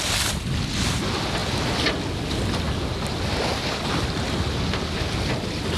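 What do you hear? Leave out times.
Wind buffeting the microphone in a loud, uneven low rumble, over the steady hiss of water rushing past a sailboat's hull under sail.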